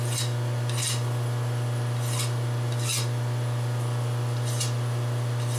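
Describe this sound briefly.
Hand file deburring the edges of a freshly milled metal part.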